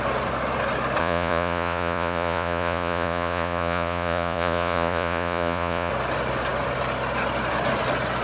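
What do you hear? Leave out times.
Farm tractor engine running steadily while driving a PTO-powered, tractor-mounted sesame reaper-binder through the crop, the engine hum and the machine's running mechanism heard together.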